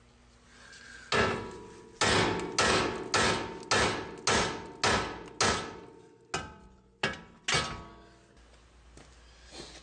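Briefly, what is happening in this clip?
Heavy hammer striking a car's steel steering knuckle where the lower ball joint stud passes through, to shock the ball joint loose.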